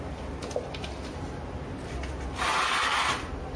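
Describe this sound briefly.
Handling noise.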